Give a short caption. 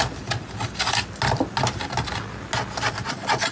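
Short, repeated scraping strokes of a small hand scraper on the edges of a painted ornamental frame, with a few brief pauses, distressing the paint so the dark base coat comes through.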